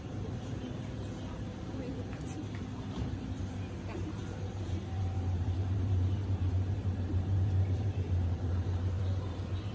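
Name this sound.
engine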